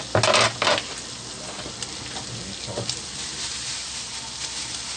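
A pan of diced sausage, garlic and onion frying with a steady sizzle. A few sharp scraping knocks in the first second, as the cheese grater is handled and set down.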